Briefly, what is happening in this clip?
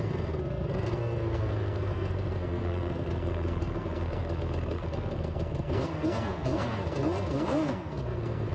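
Sport quad (ATV) engines revving hard in repeated surges on a steep sand dune climb, the pitch swinging up and down with the throttle.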